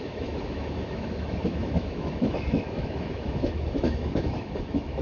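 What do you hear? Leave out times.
Passenger express train's coach wheels rolling on the rails: a steady rumble with irregular clicks and clacks from rail joints, heard from the moving coach.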